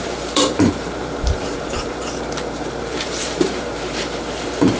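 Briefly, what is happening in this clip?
Gloved hands wrapping fiberglass casting tape around a short leg cast: quiet handling and rubbing.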